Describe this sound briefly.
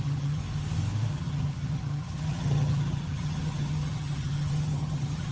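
Red 1969 Chevrolet Camaro restomod's engine idling and being blipped.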